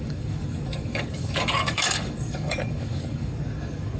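Ceramic plates clinking against each other as one is handled and lifted off a stack: a few light knocks, the loudest about two seconds in, over a steady low background hum.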